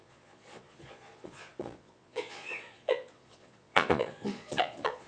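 A dog panting and giving short excited whines, with a louder run of quick, sharp sounds in the last second and a half as it goes for a tossed treat.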